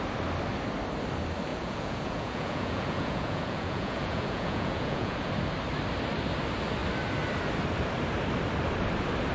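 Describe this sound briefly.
Small waves breaking and washing up on a sandy beach, a steady surf hiss with wind on the microphone.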